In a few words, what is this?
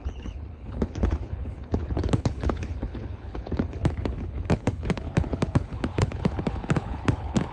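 fireworks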